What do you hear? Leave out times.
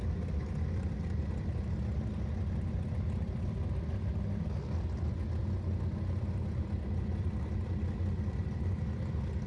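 Drag race car engines idling loudly and lumpily at the starting line.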